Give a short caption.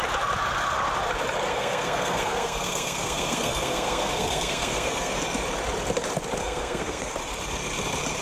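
Miniature steam train running along its track, heard from aboard, with a steady rumble throughout.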